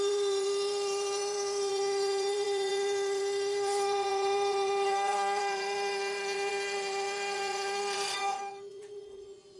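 CNC router spindle whining at a steady high pitch while its bit cuts through wood, with a sharp knock about four seconds in and another about eight. Near the end the cutting noise drops away and the whine slowly falls in pitch as the spindle winds down.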